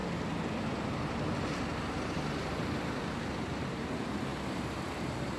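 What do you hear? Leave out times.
Steady street noise of passing road traffic with a low rumble, starting abruptly a moment in after near quiet.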